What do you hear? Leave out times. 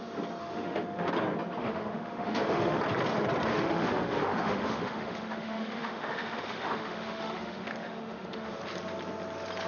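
Link-Belt 2800 tracked excavator working a pile of broken rock: its diesel engine runs steadily under hydraulic load while rock and steel clatter and knock irregularly, louder in several stretches as the bucket digs and dumps.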